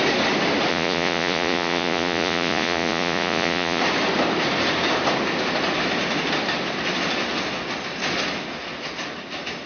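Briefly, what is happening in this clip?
R62 subway train running on elevated track.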